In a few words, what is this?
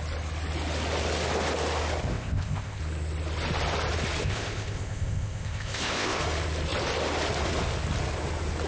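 sea waves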